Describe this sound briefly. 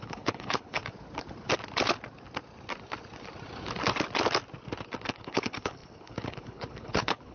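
Lime electric kick scooter riding over city pavement, its wheels and frame rattling and knocking over bumps in a steady stream of sharp knocks.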